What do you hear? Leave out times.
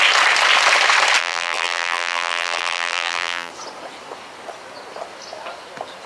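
A crowd clapping in two long spells.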